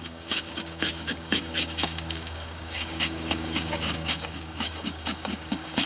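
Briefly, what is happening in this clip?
Axe head, gripped in the hand without its handle, shaving down the side of a split piece of wood in short, irregular strokes, each with a sharp click or scrape as the blade bites into the grain.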